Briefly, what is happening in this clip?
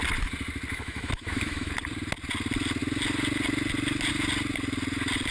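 Quad bike (ATV) engine running off-road, rising and falling in revs, with the machine rattling over rough ground.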